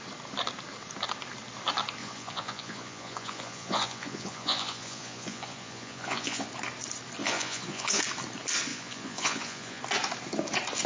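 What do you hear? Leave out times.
Beagle gnawing on a cheese-filled bone, working to get the cheese out.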